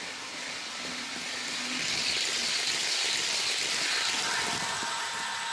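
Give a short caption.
Electric train sound from a model train's ESU sound decoder, played through its small loudspeaker.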